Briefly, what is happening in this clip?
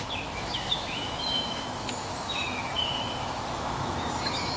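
Small songbirds singing: short, varied chirping phrases recurring throughout over a steady background hiss.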